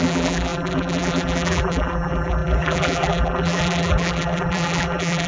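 Truck-mounted drum wood chipper running steadily, its engine and cutting drum a constant heavy drone.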